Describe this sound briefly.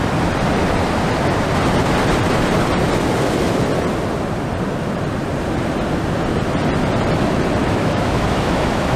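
Ocean surf breaking.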